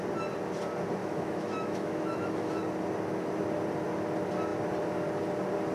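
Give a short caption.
Kintetsu 8800 series electric train running at a steady speed, heard from on board: a steady hum of several even tones over rolling noise, with occasional clicks.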